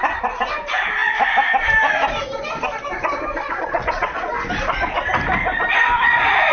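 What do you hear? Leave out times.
Roosters crowing and clucking over one another without a break.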